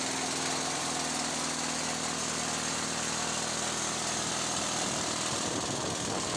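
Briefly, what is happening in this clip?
Hydraulic top-hammer (drifter) rock drill on an FMT 115 crawler drill rig, hammering steadily as it drills a blast hole in rock. The rig's engine runs loud underneath the percussion.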